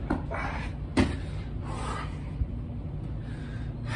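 A person doing burpees on a concrete patio: a couple of light knocks as the hands and feet meet the ground, then one sharp landing impact about a second in. Hard, gasping breaths come between the movements.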